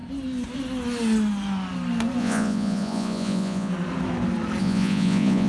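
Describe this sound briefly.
A stream of BTCC touring cars, their 2.0-litre turbocharged four-cylinder engines, passing one after another at racing speed. The engines rev up and shift up through the gears again and again, several cars overlapping.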